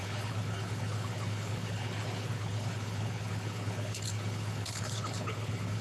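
Steady low engine hum, with a few sharp metallic clicks from tools on the truck's wheel hub about four and five seconds in.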